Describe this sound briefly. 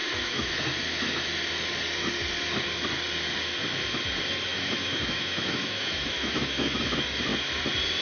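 Electric hand mixer whipping cream in a stainless steel bowl.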